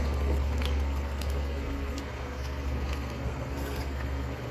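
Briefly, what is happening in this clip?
A few faint, scattered clicks and taps from hands handling a small cardboard gift box, over a steady low hum.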